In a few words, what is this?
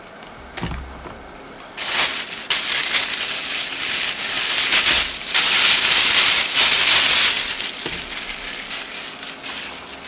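tap water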